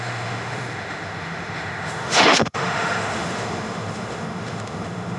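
Car driving, heard from inside the cabin: a steady low hum of engine and road. About two and a half seconds in, a brief loud burst of noise, about a third of a second long, cuts off abruptly.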